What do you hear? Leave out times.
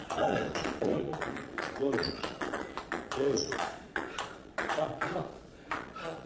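Table tennis multiball drill: a fast, continuous run of sharp clicks as balls are fed and driven back with rubber paddles, bouncing on the table between hits.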